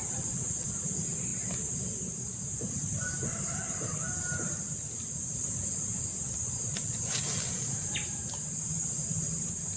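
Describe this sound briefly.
Steady high-pitched drone of insects over a low rumble, with a few faint clicks.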